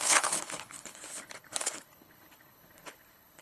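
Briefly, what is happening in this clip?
2013-14 O-Pee-Chee hockey card pack wrapper being torn open and crinkled by hand.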